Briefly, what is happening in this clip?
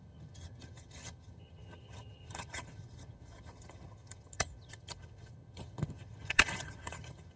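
Dry corn husks and leaves rustling and tearing as ears of corn are husked and broken off the stalks by hand, with sharp crackling snaps now and then.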